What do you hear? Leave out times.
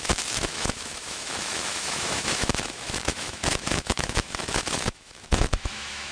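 Rustling, crackling and bumping picked up by a close desk microphone as a person moves past it.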